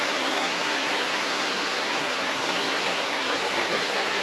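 Shallow mountain creek rushing over rocks, a steady even rush of water.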